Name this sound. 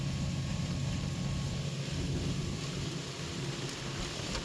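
boat engine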